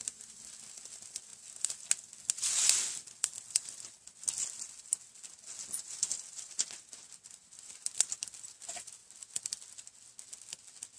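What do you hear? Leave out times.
Small fire of dry leaves, twigs and thin split red oak crackling in a hobo stove, with sharp irregular pops throughout.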